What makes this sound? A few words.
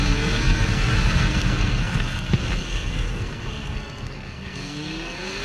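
snowmobile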